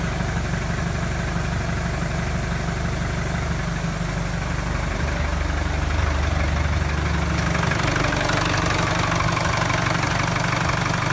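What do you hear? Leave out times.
Nissan YD22DDT 2.2-litre four-cylinder turbodiesel idling steadily.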